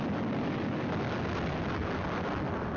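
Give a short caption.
Long, steady explosion noise of a warship being blown up, dubbed onto the old film soundtrack, heaviest in the low end.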